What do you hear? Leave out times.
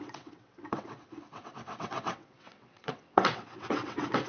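Oil pastel stick being stroked over drawing paper in short, irregular strokes with brief pauses.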